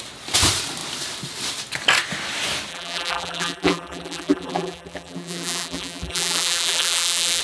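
Handling noise: a few knocks and bumps as a backpack is taken off, then a thin plastic shopping bag rustling and crinkling, loudest for the last second and a half.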